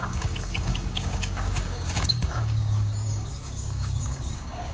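A ridden horse walking on grass: soft, irregular hoof thuds and small clicks.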